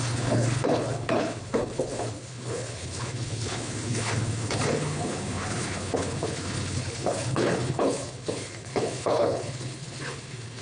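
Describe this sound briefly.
Egg fried rice sizzling in a frying pan while a metal slotted turner stirs and scrapes it, with several spells of quick knocks and scrapes of the utensil against the pan.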